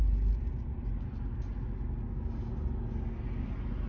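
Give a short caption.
Steady low road and engine rumble heard inside a car driving at highway speed.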